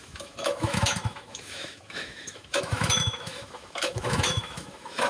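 Recoil starter of a DeWalt gas pressure washer pulled three times, each pull cranking the engine in a quick run of pulses without it catching, because the fuel tank is empty.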